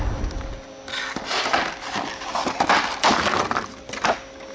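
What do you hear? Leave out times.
Steady low vehicle and road noise.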